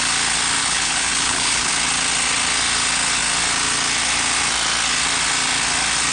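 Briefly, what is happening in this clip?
Milwaukee M12 brushed 12-volt impact driver hammering steadily without a break as it drives a 4.5-inch lag screw into a log, its impact mechanism working under heavy load.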